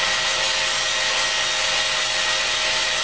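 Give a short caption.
Angle grinder running at a steady speed with a constant whine, its flap disc grinding the rough, flaky outer layer off a cattle horn with a continuous rasping hiss.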